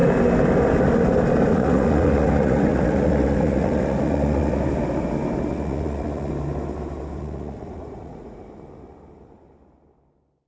Sound effects > Vehicles
A helicopter flying by fast.